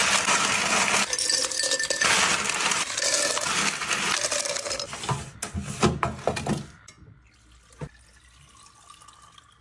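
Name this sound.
ice cubes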